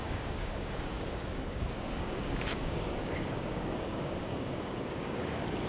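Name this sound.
ocean surf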